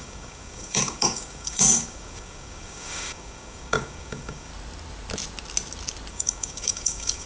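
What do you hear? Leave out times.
Sharp clicks and taps of metal tweezers on the small parts of a Seiko 6309 automatic watch movement, as the dial is worked off.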